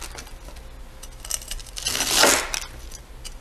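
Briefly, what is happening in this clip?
Chef's knife slicing through the crisp panko crust of a fried chicken katsu cutlet on a plastic cutting board.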